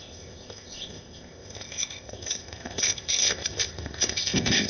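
A rapid, uneven run of metallic clicks and clinks, starting about one and a half seconds in and busiest in the last couple of seconds, as of metal tools or hardware being handled or worked.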